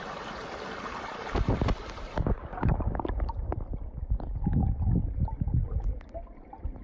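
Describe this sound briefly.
Mountain river rushing over boulders, heard at water level.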